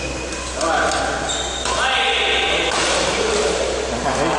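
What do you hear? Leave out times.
Doubles badminton rally in a large indoor hall: several sharp racquet strikes on the shuttlecock, with players' voices calling out between shots, all echoing off the hall's walls.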